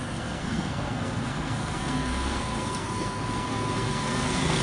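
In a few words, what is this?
traffic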